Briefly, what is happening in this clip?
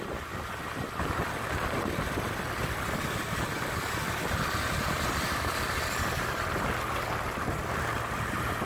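Wind noise on the microphone of a moving motorbike, over the bike's engine and road noise.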